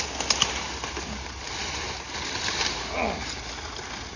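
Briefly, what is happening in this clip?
Brush rustling and twigs snapping as someone pushes through dense palmetto scrub.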